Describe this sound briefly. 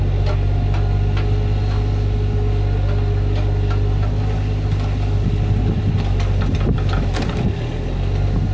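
Truck-mounted knuckleboom log loader unloading logs: its diesel engine runs steadily under hydraulic load, with a whine that shifts in pitch as the boom swings. Logs knock and clunk several times as the grapple sets them down and releases them.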